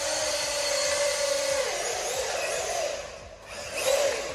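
Brushed electric motor and drivetrain of a 1:16-scale Loolinn RC truck whining steadily at speed; about two seconds in the pitch falls as the truck slows, and it speeds up again shortly before the end.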